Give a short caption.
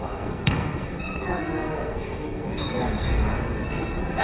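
A basketball bouncing a few times on a hardwood gym floor as a free-throw shooter readies her shot, over a steady murmur of voices in the hall.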